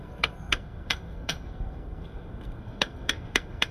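Hammer striking a chisel on stone in sharp metallic taps, four in the first second and a half and four more near the end, about three a second, as debris is chipped out during renovation of the stone memorial.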